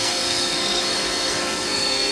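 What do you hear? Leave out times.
Electric pressure washer running steadily during an air-conditioner cleaning, a motor hum with a steady high whine.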